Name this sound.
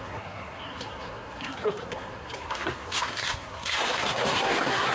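water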